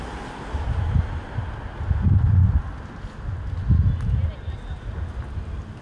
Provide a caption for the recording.
Soundscapes > Urban
Outside of Almazora Park
Cars passing by on the road next to the park of Almazora, Castellón.
ambience, traffic, field-recording